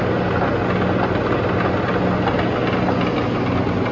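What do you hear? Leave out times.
Wasino engine lathe running with its spindle and chuck turning, a steady mechanical hum with several steady tones.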